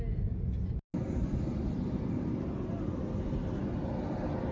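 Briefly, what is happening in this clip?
Indistinct voices over a steady low rumble, like a vehicle interior recorded on a phone.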